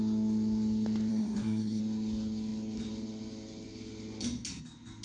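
A 1.5 kW water-cooled CNC spindle running with a steady hum that grows fainter, then stops about four and a half seconds in, followed by a few sharp clicks.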